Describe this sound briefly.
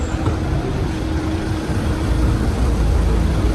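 A motor vehicle's engine running close by amid street traffic noise.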